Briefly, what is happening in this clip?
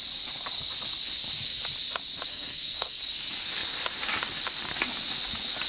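Steady high-pitched drone of rainforest insects, with scattered crackles and snaps of dry leaf litter and twigs as a sun bear forages on the forest floor.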